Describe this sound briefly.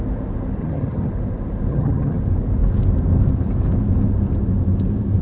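Engine and tyre rumble of a moving car heard from inside its cabin, a low steady sound that swells and eases with the driving.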